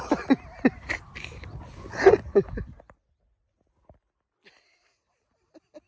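Scuffling play with a Great Dane puppy: phone handling bumps and rustles, breathy grunts and the puppy's mouthing and nipping, for about three seconds. Then the sound drops almost to silence, with a few faint clicks near the end.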